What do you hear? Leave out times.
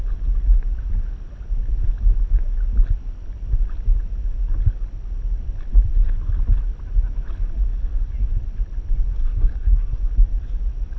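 Dragon boat moving on calm water, with wind buffeting the microphone in an uneven low rumble and faint scattered splashes of paddles and water against the hull.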